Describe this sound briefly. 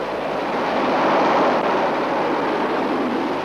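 Fiat G.91 fighters' jet engines running loudly on the ground as the aircraft taxi.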